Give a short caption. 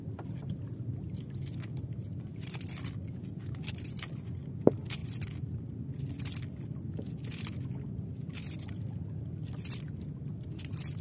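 Low steady wash of water against the hull of a small outrigger boat.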